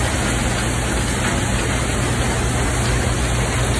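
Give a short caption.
Steady, even hiss with a low hum underneath, unchanging throughout, with no distinct sounds standing out.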